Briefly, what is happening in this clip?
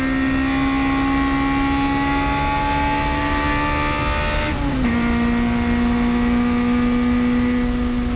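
Honda race car's engine heard from inside the cockpit, pulling hard at speed. Its pitch climbs slowly through each gear and drops sharply several times as the driver shifts up or lifts.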